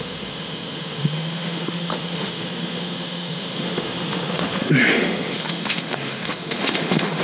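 Gloved hands handling a fish and an ice-fishing rod: a few scattered clicks and knocks, thickest in the last three seconds, over a faint steady high-pitched whine.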